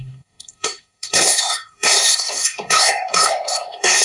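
Stainless steel spoon and plate clinking against a small steel mixer-grinder jar while cooked tomato and onion masala is pushed into it: several sharp, ringing metal clinks over the last three seconds.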